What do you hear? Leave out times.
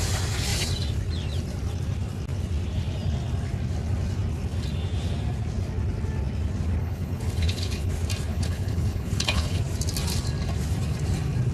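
A dry mud ball crumbled by hand into a basin of dust, with gritty crackling and the rustle of powdery soil running through fingers, in uneven spells with a few sharp clicks of breaking lumps. A steady low hum runs underneath.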